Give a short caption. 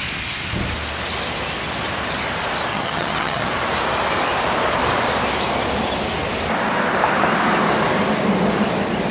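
A large flock of birds calling together in a dense, continuous chatter, with street traffic underneath.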